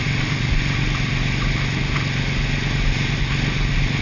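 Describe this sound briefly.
Motorboat engine running steadily at speed, with the rush and splash of the churning wake behind the stern.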